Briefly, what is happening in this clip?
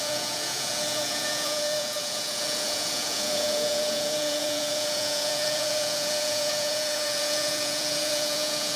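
CNC router spindle running at high speed while its carving bit cuts a relief pattern into a wooden panel: a steady whine with a strong high hiss.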